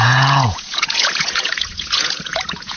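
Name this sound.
water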